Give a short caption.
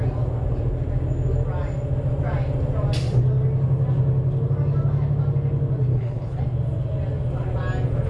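Inside the cabin of a 2008 New Flyer D35LF transit bus under way: the heavy, steady rumble of its Cummins ISL diesel and Allison B400R transmission, the engine pitch rising and falling as the bus drives.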